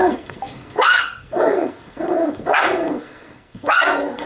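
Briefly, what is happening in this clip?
Two puppies play-fighting, giving a run of short growls and high little barks, some rising sharply in pitch.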